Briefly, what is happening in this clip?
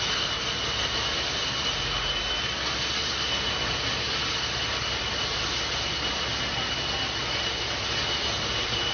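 TriCat 45M high-speed catamaran's gas turbines running at manoeuvring power: a steady high whine over a constant rushing noise from the waterjets.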